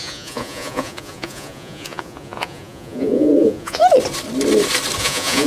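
Domestic pigeon cooing: a few low, throbbing coos starting about halfway through. Behind them comes the rustle of a hand stirring paper tickets in a plastic tub.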